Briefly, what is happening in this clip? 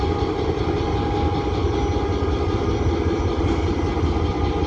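EMD G26C diesel-electric locomotive running, its engine rumble carrying a steady whine.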